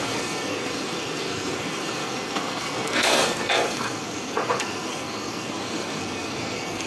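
A single sharp knock or bang about halfway through, followed by a few lighter knocks, over a steady background hiss.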